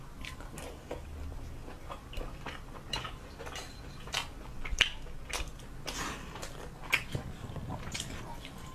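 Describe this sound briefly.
Close-miked chewing and biting of soft, fatty braised pork belly: a steady run of wet mouth clicks and smacks.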